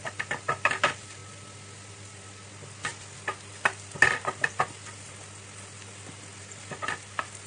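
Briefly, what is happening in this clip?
Wooden spatula stirring and tapping in a small nonstick pan of garlic and sliced mushrooms frying in butter: groups of quick clicks over a steady low sizzle.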